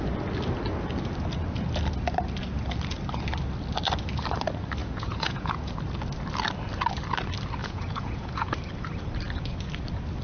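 A pit bull–husky mix dog chewing a raw chicken carcass: irregular sharp crunches as it bites into the meat and bone, the loudest about three and a half seconds in.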